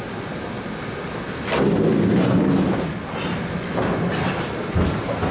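Chairs scraping and feet scuffling on a stage floor as two people rush from a table to catch a third: a loud burst about one and a half seconds in, then shuffling steps and one low thump near the end.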